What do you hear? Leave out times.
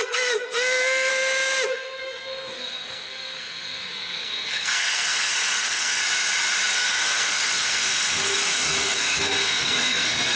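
Narrow-gauge 2-8-2 steam locomotives standing and hissing steam steadily.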